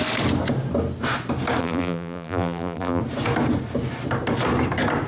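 Handling sounds of a steamed oak boat rib being bent and tied to wooden stringers: short, irregular rubbing and scraping strokes of wood on wood, loudest near the start.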